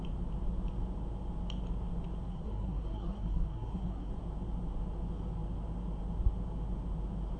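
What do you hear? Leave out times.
Steady low room hum, with a few faint, sparse clicks from small plastic model-kit parts being handled and fitted together.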